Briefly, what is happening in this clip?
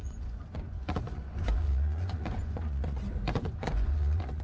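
Land Rover running as it is driven over bumpy wet grass.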